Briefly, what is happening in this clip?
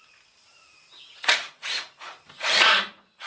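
A power saw cuts through a 2x4 and spins down with falling pitch. Later a cordless driver drives screws into the wood framing in several short bursts, with a quiet pause between them.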